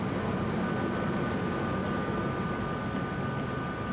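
Von Roll funicular car running up its track with a steady low rumble. A steady, high two-note squeal sets in about a second in and holds.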